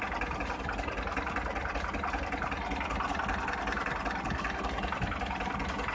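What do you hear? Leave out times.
Four-cylinder diesel engine of a Hyundai 1.25-ton truck idling steadily while misfiring, running rough and shaking with one cylinder (number 3) not firing.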